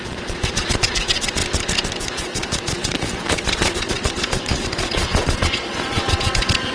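Hand screwdriver with a Torx bit backing out a bolt from the engine side of a BMW K1600 motorcycle: faint, fast, even clicking as the tool is turned. Near the end a steady low hum comes in.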